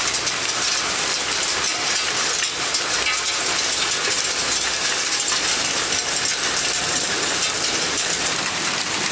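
Heavy hail clattering on perforated metal stair treads, a dense steady rattle of countless small impacts mixed with pouring rain.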